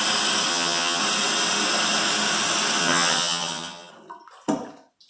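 A boiling-water tap pours a steady, hissing stream into a stainless-steel Instant Pot inner bowl to sterilise it, and stops about three and a half seconds in. A sharp metallic clink follows as the pot is lifted, with a little water sloshing inside it.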